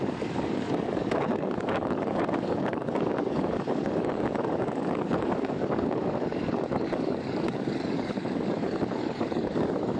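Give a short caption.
Claas Arion 410 tractor engine running under load as its front loader digs into and lifts manure.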